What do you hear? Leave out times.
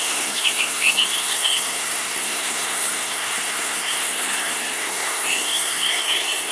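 Steady high-pitched meadow insect sound, like crickets or grasshoppers stridulating.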